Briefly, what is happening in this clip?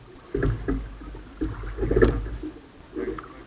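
Single sculling shell being rowed at a steady pace.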